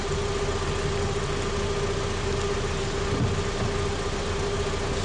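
2017 Mitsubishi Lancer's four-cylinder engine idling steadily, a low even rumble with a constant hum over it, and one soft knock about three and a half seconds in.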